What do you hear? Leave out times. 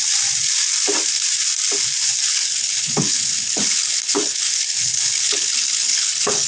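Leftover rice frying in a nonstick pan with a steady sizzle, while a slotted spatula scrapes and taps against the pan as the rice is stirred and spread.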